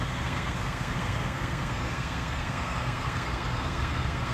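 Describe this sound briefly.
Gleaner combine harvesting soybeans: engine and threshing machinery running at a steady, even drone.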